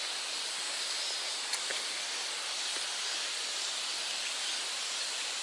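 Steady high-pitched hum of insects in summer woodland, with a couple of faint clicks about one and a half seconds in.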